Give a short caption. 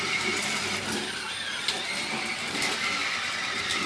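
Children's battery-powered ride-on toy car driving, its small electric motor and gearbox whirring steadily, with a few short knocks.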